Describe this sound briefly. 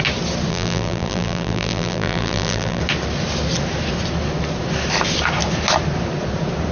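Scattered sharp clicks and light knocks of plastic paint squeeze bottles being put down and picked up.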